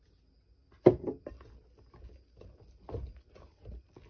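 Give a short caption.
Plastic bowl scraper working water into flour for cracker dough in a glass bowl, scraping and tapping irregularly against the glass.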